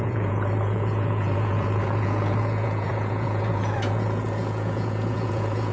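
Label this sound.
engine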